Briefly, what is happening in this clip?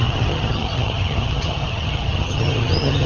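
Dusk outdoor ambience: a steady high drone of insects.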